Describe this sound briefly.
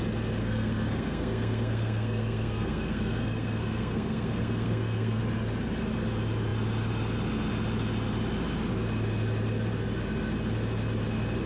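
Cub Cadet 3205 lawn tractor's engine running steadily at mowing speed while the tractor drives and cuts grass.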